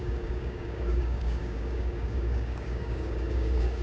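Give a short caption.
Steady low rumble of an Amtrak Downeaster passenger train running along the rails, heard from inside the coach, with a steady hum over it as it passes close alongside a freight train of boxcars and tank cars.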